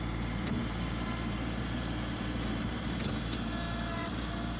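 A steady engine-like hum, as of a motor idling, with a couple of short sharp knocks, the loudest about three seconds in.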